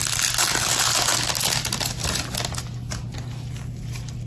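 Foil wrapper of a trading-card pack crinkling and tearing as it is opened, a dense crackle for the first two and a half seconds that thins to a faint rustle of cards being handled.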